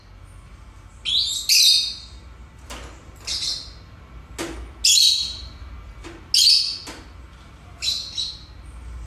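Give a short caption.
Peach-faced lovebirds calling.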